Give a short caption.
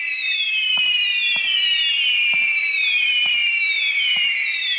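Lesli 'The Undertaker' compound firework battery firing.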